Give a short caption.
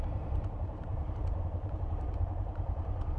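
Motorcycle underway, its engine running steadily under a constant low rumble of wind.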